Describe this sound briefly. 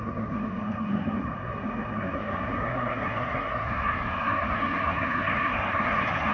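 Distant CSX diesel locomotives approaching under full throttle: a steady engine drone that grows slowly louder as the train nears.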